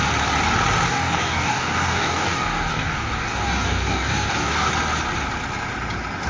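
Diesel engines of a farm tractor and a JCB backhoe loader running together, the tractor bogged in mud with a loaded trailer while the backhoe pushes it. The low engine note shifts slightly about half a second in.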